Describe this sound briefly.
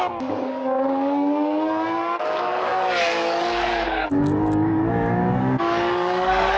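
Porsche 718 GT4's 4.0-litre flat-six breathing through a Kline Inconel exhaust, driven hard: the engine note climbs steadily in pitch through each gear and drops sharply at every shift, many times over, with a few short throttle blips in between.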